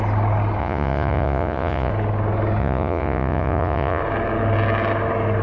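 Two military helicopters hovering, a steady rotor and turbine drone with a deep hum that swells and eases about once a second.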